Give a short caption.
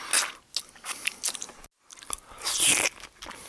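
Close-up eating sounds of rice and fried fish taken by hand: chewing, crunching and wet mouth clicks in an irregular run.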